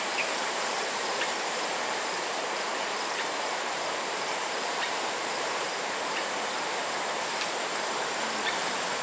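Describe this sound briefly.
Steady insect drone of tropical forest, with a continuous high-pitched whine over a dense hiss, broken only by a few faint ticks.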